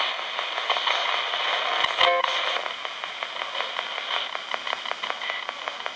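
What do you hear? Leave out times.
RadioShack pocket AM/FM radio used as a ghost box, sweeping continuously through the AM band: a steady hiss of static chopped by rapid clicks as it steps from station to station.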